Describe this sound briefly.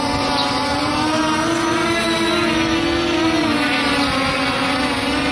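KF102 quadcopter drone flying.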